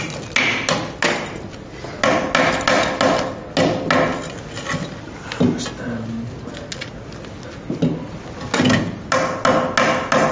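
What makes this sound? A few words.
hammer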